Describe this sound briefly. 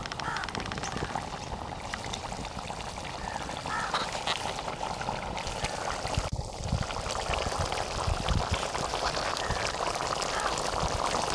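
Chicken gravy simmering in a pot over a wood fire: steady bubbling with the crackle of burning firewood. A few short animal calls sound now and then in the background.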